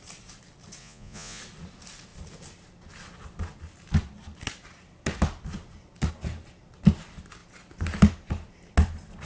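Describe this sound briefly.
Baseball trading cards handled by hand: sliding and flicking through a pack, with scattered sharp clicks and taps as cards are set down on a table.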